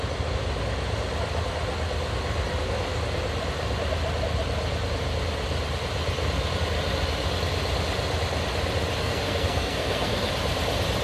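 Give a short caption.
Engines of vintage tractors running as they drive slowly past in a line.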